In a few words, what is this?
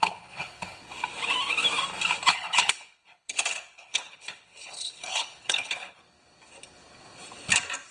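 recoil starter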